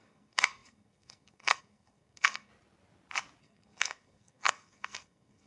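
A 2x2 Rubik's cube being turned by hand as a solving algorithm is worked through: each layer twist gives one sharp plastic click, seven in all, about one every three quarters of a second.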